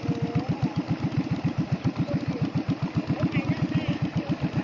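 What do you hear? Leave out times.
A small boat's engine running steadily at an even speed, its firing a fast, regular chugging, heard from on board the boat.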